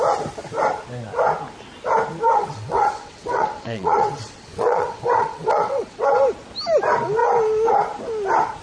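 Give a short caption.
A dog barking over and over in quick runs of short barks.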